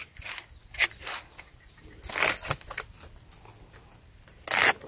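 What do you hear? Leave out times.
Segmented metal poles of a folding camping chair frame clicking and knocking against each other as they are folded into a bundle.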